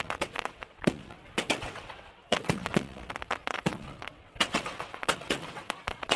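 Fireworks display: many sharp bangs and crackles of bursting fireworks, coming in quick clusters with short lulls between.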